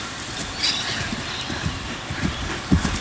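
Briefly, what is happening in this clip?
Horse's hoofbeats on grass as it circles on a long lead rope.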